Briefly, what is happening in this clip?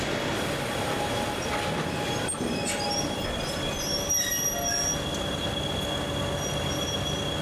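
Train of tank wagons and Class 20 diesel locomotives rolling slowly past close by, its wheels squealing with steady high-pitched tones over a continuous rumble.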